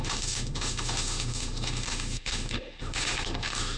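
Plastic packaging crinkling and rustling in the hands as a wrapper is torn open and handled, with a couple of brief pauses about two and a half seconds in.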